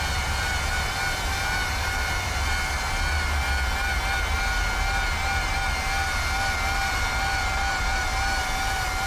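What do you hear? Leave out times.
Coaxial copter's counter-rotating propellers and brushless motors whining steadily in flight, the pitch wavering slightly.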